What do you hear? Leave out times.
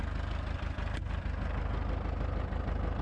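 Ursus C-360 tractor's four-cylinder diesel running steadily at idle, about 750 rpm.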